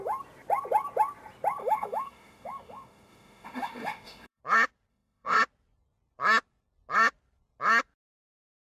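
Plains zebras barking in quick runs of two to four yelping calls that fall in pitch. About four seconds in, these give way to five loud, separate honking calls from flamingos, roughly three-quarters of a second apart.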